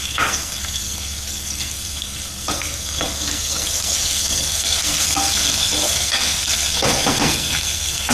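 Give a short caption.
Chopped onions sizzling as they fry in hot oil in a nonstick pot.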